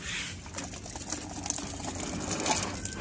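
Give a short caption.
Water from a pipe splashing into a plastic bucket and onto the concrete floor, a steady rattling splash.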